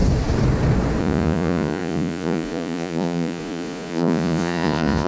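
Hands and tools working on the wiper linkage under a truck's cowl: a low rumble that drops away for about two seconds, then three sharp knocks about four to five seconds in.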